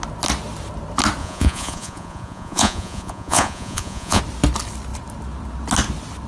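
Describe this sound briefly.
Soft pink slime squeezed and poked by fingers, giving a series of sharp pops and clicks as air trapped in it bursts.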